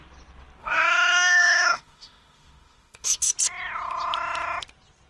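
Domestic cat meowing twice: a long, loud meow, then a few seconds later a second, quieter meow just after a few quick clicks.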